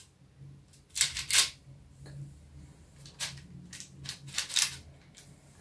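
Soft, short rustles of a silicone pastry brush dabbing beaten egg onto cookie dough on parchment paper in a baking tray, a few separate strokes, the loudest about one and a half seconds in. A light knock comes near the end.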